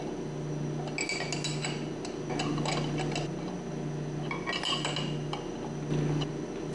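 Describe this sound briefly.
Metal clicks and clinks of a half-inch wrench tightening the bolts that hold a pump flange to a hydraulic motor, coming in short runs of quick clicks.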